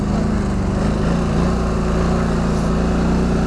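Polaris Scrambler 1000 XP quad's parallel-twin engine running at steady high revs under load as the ATV climbs a steep, muddy hill, with wind noise on the microphone.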